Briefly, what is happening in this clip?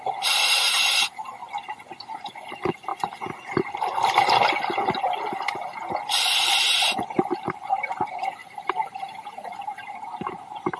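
Scuba diver breathing through a regulator underwater: a short hiss on each inhale alternates with a burst of bubbling on each exhale, about five slow breaths.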